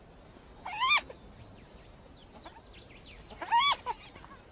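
Spotted hyena calling: two short, high-pitched whines that rise and then fall, one about a second in and one near four seconds, with fainter squeaks between.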